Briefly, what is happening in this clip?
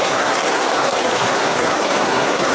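Muddy floodwater of the overflowing river flowing fast, a steady rushing noise.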